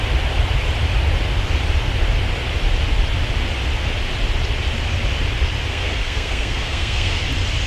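A huge flock of common starlings pouring out of the reedbed roost at dawn: a dense, steady rush of wings mixed with the massed chatter of thousands of birds, over a constant low rumble.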